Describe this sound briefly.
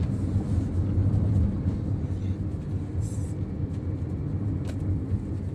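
Steady low rumble of a car on the move heard from inside the cabin: engine and tyre noise, with a few light clicks.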